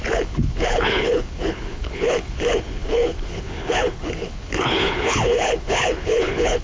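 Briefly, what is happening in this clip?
A fishing reel working under the strain of a hooked roosterfish.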